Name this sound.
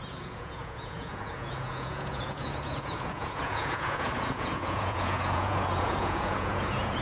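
heron chicks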